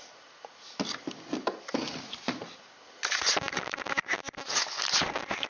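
Handling noise: scattered clicks, taps and rustling as hands move the camera and hard plastic parts around, sparse at first and louder and busier from about three seconds in.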